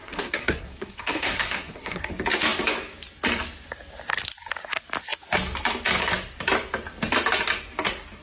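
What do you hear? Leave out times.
Hands clicking and knocking against a wall-mounted plastic dispenser: a quick, irregular run of sharp plastic clicks and taps, with a low hum underneath.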